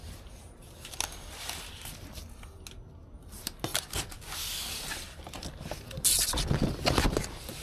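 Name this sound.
truck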